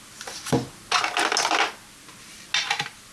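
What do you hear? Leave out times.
ThinkFun Circuit Maze hard plastic tiles and grid board being handled: irregular sharp clicks and taps, with a few short bursts of rattling clatter, as pieces are picked from the tray and set into the grid.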